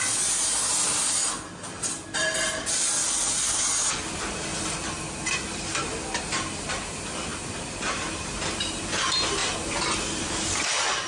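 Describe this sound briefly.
Bicycle factory work noise.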